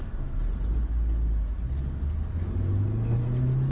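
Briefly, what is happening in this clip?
Car engine and road rumble heard from inside the cabin while driving. The engine hum holds steady for a stretch.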